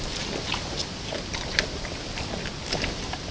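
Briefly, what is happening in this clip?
Brown bears feeding at a bait container: faint, irregular crunching and clicking of chewing, over a steady hiss.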